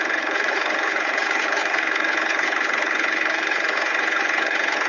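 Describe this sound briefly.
Super 8 film projector running, a steady mechanical whirr from its motor and film transport that holds an even level throughout.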